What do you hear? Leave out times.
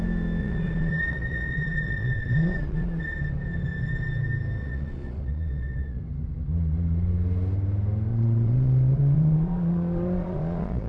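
Audi Sport Quattro S1's turbocharged five-cylinder engine heard from inside the cabin on the move.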